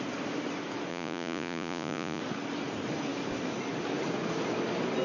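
Train running through a station: a steady rumbling noise that grows slightly louder, with a faint hum, and a higher steady tone coming in near the end.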